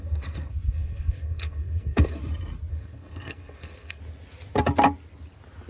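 Split firewood logs knocking and clattering as they are dropped into a clay tandoor onto a burning fire: several sharp wooden knocks, the loudest about two and four and a half seconds in, over a steady low rumble.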